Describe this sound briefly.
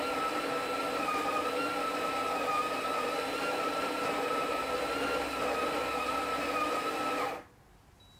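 Gevi GECGI406B-U burr coffee grinder grinding coffee beans, a steady high whine that wavers slightly.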